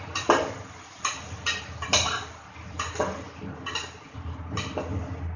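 Long steel spoon stirring chopped tomatoes and shallots in an aluminium pot, with about ten irregular clinks and scrapes of metal on metal as it knocks against the pot.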